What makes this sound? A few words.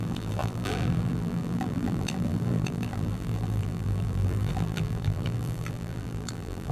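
hand tool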